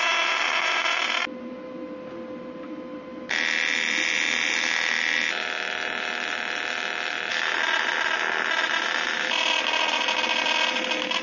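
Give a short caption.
AC TIG welding arc on aluminium: a steady, high electric buzz from the torch as fittings are welded onto an aluminium radiator. The buzz comes in several stretches.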